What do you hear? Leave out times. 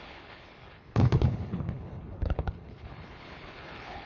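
Aerial firework shells bursting overhead.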